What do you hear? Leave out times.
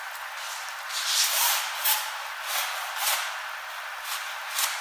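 A dark drawing stick stroked and rubbed against a stretched oil canvas: about eight short hissing strokes at uneven intervals.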